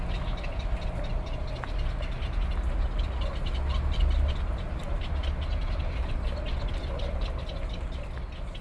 羅東林業文化園區, 羅東鎮信義里 - walking in the Park
Air conditioning noise, Trains traveling through, Beside railroad tracks